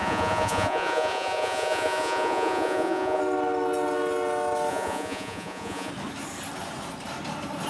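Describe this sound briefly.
Diesel freight locomotive's air horn sounding a multi-note chord in long blasts.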